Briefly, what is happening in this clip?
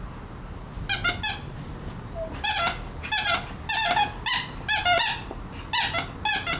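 Plush squirrel squeaky toys squeezed over and over.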